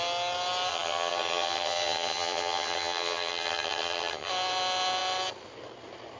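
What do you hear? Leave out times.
Racing go-kart engine at high revs, heard from the kart's onboard camera, its pitch climbing slowly as the kart accelerates.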